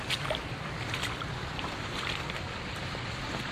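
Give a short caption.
Steady rushing noise of flowing water, with wind rumbling on the microphone and a few faint ticks.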